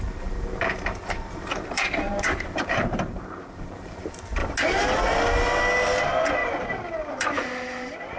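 Toyota forklift's hydraulic lift motor whining, rising and then falling in pitch for a couple of seconds about halfway through, as it moves the load on its forks. Before it, a few sharp knocks.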